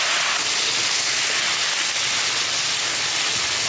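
Freshly added raw potato slices frying in hot oil: a loud, steady sizzle at the start of frying, easing a little as it goes.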